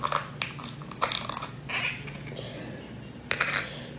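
Thin plastic clicking and crackling as a small lidded sauce cup and a clear plastic takeaway box are handled, with scattered sharp clicks and a quick cluster of them about three and a half seconds in.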